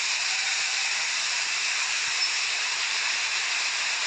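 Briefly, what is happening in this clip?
Heavy rain pouring down onto a paved street.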